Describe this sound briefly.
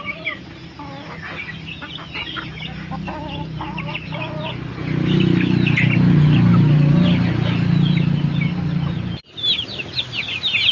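Young chickens peeping.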